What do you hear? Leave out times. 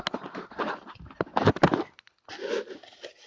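Close handling and rustling on the tablet's microphone, with many sharp clicks, mixed with a girl's whispering.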